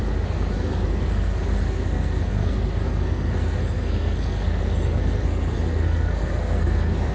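Motorboat under way: a steady low engine drone under the rush of water past the hull.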